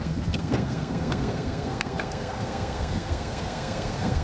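Inboard ski boat's Marine Power 5.7-litre fuel-injected V8 running at low speed, with water and wind noise on the microphone and a few sharp clicks; the sound cuts off abruptly near the end.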